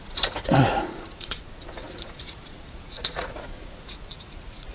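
LEGO plastic pieces clicking and tapping as they are handled and pried at by hand, a few scattered clicks. About half a second in there is a short falling vocal sound, like a grunt.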